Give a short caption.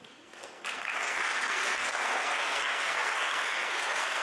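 Audience applauding.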